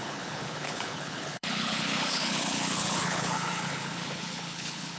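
Motor vehicle engine with a steady low hum. After a brief break about a second in, it swells to its loudest a second later, then slowly fades, like a vehicle passing by.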